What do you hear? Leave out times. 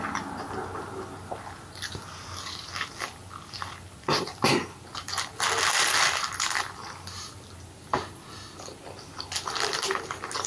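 A person eating corn on the cob and snow crab close to the microphone: chewing and biting with irregular crunches.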